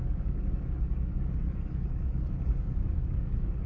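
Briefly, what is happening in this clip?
Steady low rumble, even and unbroken, with no distinct events.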